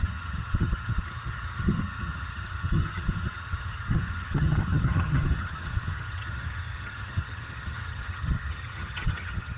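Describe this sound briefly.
A boat's outboard motor running steadily with low rumble and water noise.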